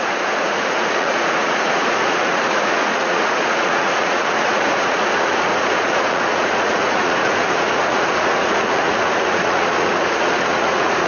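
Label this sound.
rushing noise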